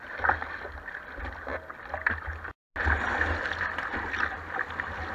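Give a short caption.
Breaking surf and whitewater rushing and splashing over a surfboard-mounted camera as the surfer paddles through the foam, in loud uneven surges with sharp splashes.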